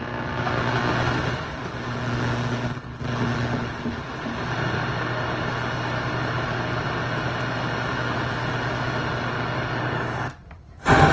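Sansui G-3000 stereo receiver's FM tuner being tuned across the band, giving a steady hiss of weak, noisy reception through its speakers. It cuts out for a moment near the end, then comes back as louder, brighter static between stations.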